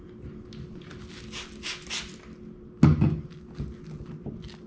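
Soft, wet whole wheat pizza dough being handled on a wetted countertop: sticky squelching and peeling sounds, then one thump about three seconds in as the dough hits the counter, followed by lighter pats.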